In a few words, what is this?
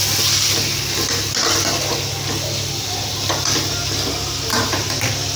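frying pan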